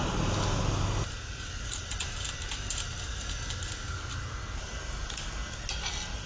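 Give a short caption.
Small metal parts clinking and tapping now and then over a low steady hum: bolts, washers and a steel bracket being handled while a top-box mounting plate is fitted to a motorcycle rack.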